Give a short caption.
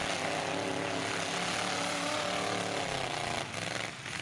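Several pickup truck engines in a demolition derby revving hard together, their pitch rising and falling.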